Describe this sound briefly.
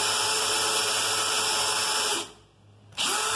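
Bosch 18V cordless drill running steadily as its bit bores into plywood.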